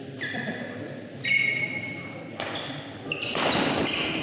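Badminton shoes squeaking sharply on an indoor court floor several times during a rally, mixed with sharp hits, busiest near the end.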